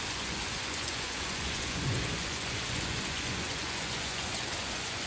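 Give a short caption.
Steady rain falling on pavement, with low rumbles of thunder swelling a few times.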